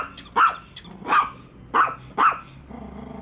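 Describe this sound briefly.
Small dogs barking repeatedly.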